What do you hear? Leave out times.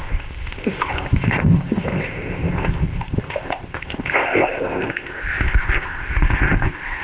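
Muffled underwater sound from a camera held below the surface while snorkelling: water sloshing and bubbling, with irregular low thumps.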